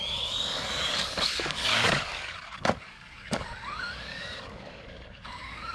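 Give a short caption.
Losi Baja Rey RC trophy truck's electric motor and drivetrain whining, the pitch sweeping up and down again and again as the throttle is worked, over the noise of the tyres on dirt.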